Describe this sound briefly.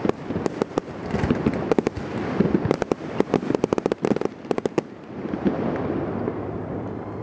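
Fireworks display.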